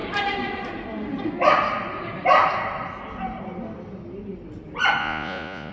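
A dog barking in short, excited barks: three sharp ones about one and a half, two and a half and five seconds in, after a longer call that trails off in the first second.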